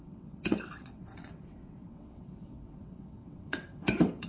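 Metal fork clinking against a glass jar: one sharp, ringing clink just under a second in, then a quick run of about four clinks near the end.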